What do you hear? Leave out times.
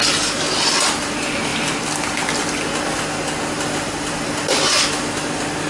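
Small metal strainer ladle clinking and scraping against a stockpot and a bowl while scum is skimmed off boiling beef broth: a few scattered clinks.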